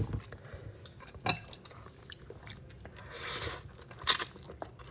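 Close-up eating sounds of spaghetti with seafood: small clicks of chopsticks against a bowl and chewing, then a hissing slurp of noodles about three and a half seconds in, ending in a short loud suck.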